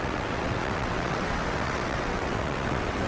Parque Nacional Alberto de Agostini, Magallanes y la Antártica Chilena, Chile - storm log - rockwell kent trail basecamp
Rockwell Kent Trail basecamp, morning wind in forrest, wind SW 38 km/h, ZOOM F1, XYH-6 cap
Almost 100 years ago the artist and explorer Rockwell Kent crossed the Baldivia Chain between Seno Almirantazgo and the Beagle Channel via the Lapataia Valley. His documentation* of the landscape and climate is one of the first descriptions of this passage and serves as an important historic reference.
The intention of this research trip under the scientific direction of Alfredo Prieto was to highlight the significance of indigenous traces present in Tierra del Fuego, inter-ethnic traces which are bio-cultural routes of the past (stemming from the exchange of goods and genes). In particular, we explored potential indigenous cultural marks that Rockwell Kent described, traces that would connect the ancestors of the Yagán community with the Kawesqar and Selk’nam in the Almirantazgo Seno area.
*Rockwell Kent, Voyaging, Southward from the Strait of Magellan, G.P.